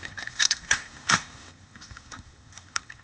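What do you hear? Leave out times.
Plastic parts of a Transformers action figure clicking and snapping as hinged panels are rotated and tabbed into place by hand. A dozen or so sharp clicks come at irregular intervals, a few of them close together.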